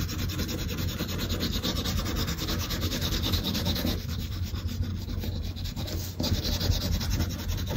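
Tan colored pencil rubbing lightly over paper in quick back-and-forth shading strokes, a faint scratchy sound.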